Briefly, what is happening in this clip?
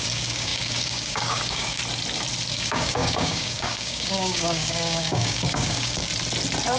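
A pot of gumbo broth bubbling steadily on the stove while a spoon stirs crab legs in it. Scattered clinks.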